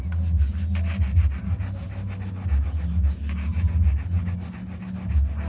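A pencil scratching across sketchbook paper in many short, quick strokes.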